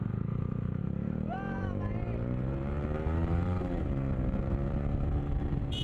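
Yamaha R15 motorcycle's single-cylinder engine accelerating, its pitch climbing, dropping at an upshift about three and a half seconds in, then climbing again.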